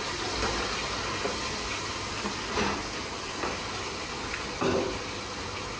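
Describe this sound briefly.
Mutton, tomatoes and green chillies sizzling and bubbling in a karahi over high heat, a steady hiss, with a few sharp clinks of the cook's spoon against the pan.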